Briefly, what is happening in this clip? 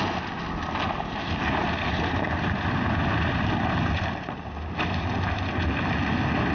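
Land Rover Defender's engine running under load as the 4x4 crawls up a steep rutted dirt climb, with tyre and gravel noise.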